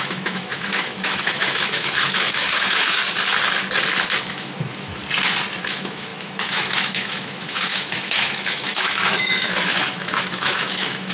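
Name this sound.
plastic packet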